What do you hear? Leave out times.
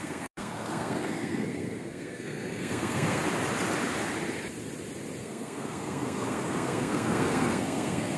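Ocean waves breaking and washing up a sandy beach.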